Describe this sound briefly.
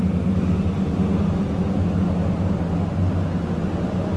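1986 Chevrolet Monte Carlo SS's 5.0-litre V8 (L69 305) cold-started.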